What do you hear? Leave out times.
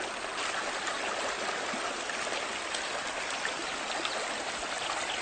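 Shallow rocky stream running steadily over stones.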